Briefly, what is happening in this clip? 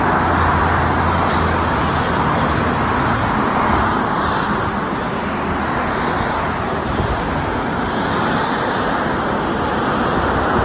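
Steady road traffic noise in the background, an even rush with a low hum underneath and no distinct events.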